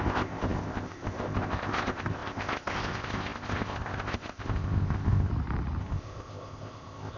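Wind buffeting the microphone on a moving Royal Enfield Interceptor 650 motorcycle, over a steady rush of engine and road noise, with a single knock near the end.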